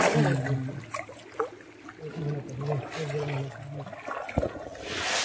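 Pond water splashing, once at the start and again about five seconds in, with voices talking in between.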